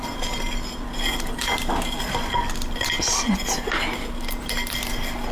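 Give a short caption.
Sharp clicks and crackles of a raw soy-marinated swimming crab's hard shell and legs being handled, with scattered clinks against a ceramic plate.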